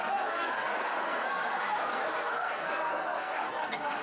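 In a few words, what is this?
audience laughter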